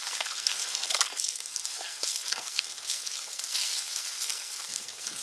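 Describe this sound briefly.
A bicycle rolling along a dirt path covered in dry fallen leaves, with crackling and rattling of leaves and small clicks close by the rear wheel.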